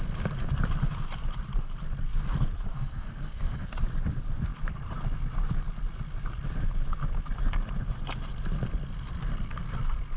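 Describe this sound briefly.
Wind buffeting the microphone over a steady low rumble as a mountain bike rolls across snowy, rocky ground, with scattered clicks and rattles from the tyres and bike going over stones.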